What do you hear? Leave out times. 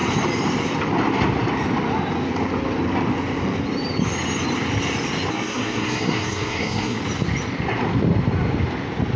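Loud, steady din of heavy hydraulic excavators working as they bring down a concrete bridge pillar, mixed with the crunch and rumble of breaking concrete and rubble.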